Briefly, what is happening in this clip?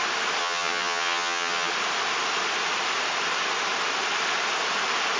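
Shallow, rocky river rushing steadily over stones in small riffles: an even, unbroken hiss of fast water.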